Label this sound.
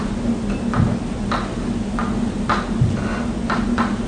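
writing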